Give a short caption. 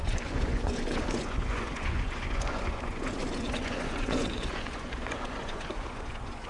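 Wind buffeting the microphone during a mountain bike ride on a Specialized Stumpjumper, over a steady rush of tyres on a dirt trail, with scattered knocks and rattles from the bike.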